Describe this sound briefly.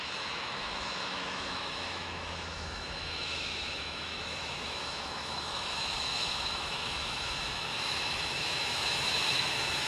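Lockheed Martin F-22 Raptor's twin Pratt & Whitney F119 turbofan engines running at low taxi power: a steady jet roar with a high whine.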